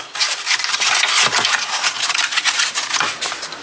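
Rustling and clicking of things being moved around in an open refrigerator: a cardboard egg carton and a plastic bag handled on the shelf, a rapid, irregular run of small knocks and crinkles.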